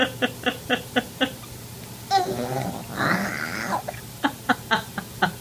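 Baby making a silly repeated vocal noise: a run of short pitched grunts at about four a second, a breathy voiced stretch midway, then three more grunts.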